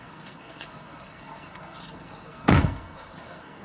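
A Chevrolet Corvette C8's passenger door slammed shut once, about two and a half seconds in: a single loud thud that dies away quickly.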